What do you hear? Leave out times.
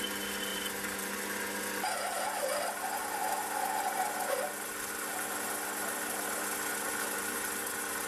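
Small bench metal lathe running with a steady motor hum while turning a small brass part.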